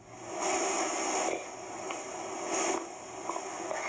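Hiss from a Livescribe smartpen's small speaker as it plays back a child's reading recording through a long pause before a word. The hiss swells about half a second in and runs on with no voice in it.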